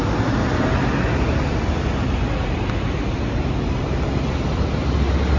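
City street traffic noise: a steady wash of passing vehicles, with a deep low rumble swelling near the end.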